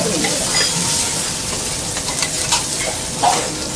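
Kobe beef frying on a teppanyaki steel griddle, a steady sizzle. The chef's metal spatula scrapes the hot plate loudly right at the start, with scattered light clicks of metal on steel after.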